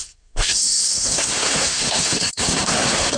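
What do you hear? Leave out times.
Compressed-air blow gun blowing sawdust off a wooden step-ladder chair: a few short blasts.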